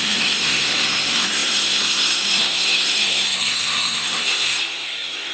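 Handheld electric power tool running steadily with a loud, high hiss, held overhead against the block wall and raising dust. It stops about four and a half seconds in.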